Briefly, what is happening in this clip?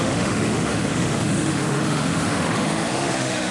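Several small motorcycle engines revving hard as the bikes push through deep mud, their pitch rising and falling as the riders work the throttle.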